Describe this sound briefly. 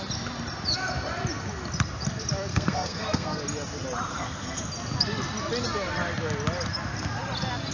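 Basketball game sounds on a hardwood court: a ball bouncing in scattered knocks amid a constant murmur of indistinct voices from players and spectators.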